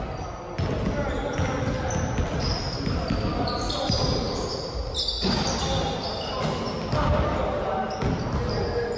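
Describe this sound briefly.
A basketball bouncing repeatedly on a hardwood court during a pickup game, with players' voices echoing through a large gym.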